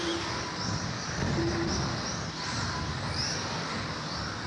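Radio-controlled 2WD off-road buggies racing on an indoor carpet track, motors whining up and down in pitch as they accelerate and brake, over a low rumble of tyres and knocks from the cars. Two short steady beeps sound early on and near the middle.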